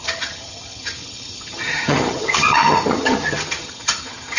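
Steel shotgun barrel scraping and knocking against the magazine tube as it is worked back and forth, jammed by a binding washer. A cluster of scrapes and clunks comes about two seconds in, then a single click near the end.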